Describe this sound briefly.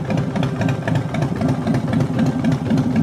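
Loud motorcycle engine running at low revs with a fast, uneven pulsing as the bike rolls away slowly.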